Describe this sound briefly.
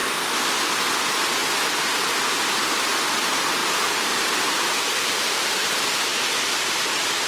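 Fast-flowing mountain stream, a loud, steady rush of white water over rocks.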